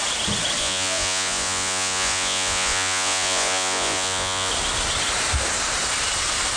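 Steady hiss of a fire hose's water spray driving into a burning building, with a low thump late on.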